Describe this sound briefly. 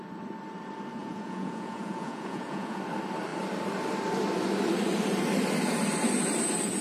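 Electric passenger train on an electrified line rolling into the station along the track beside the platform, its rumble growing louder as it approaches and draws level.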